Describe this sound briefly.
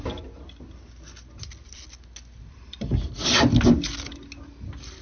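Restored metal hand plane shaving thin wooden strips.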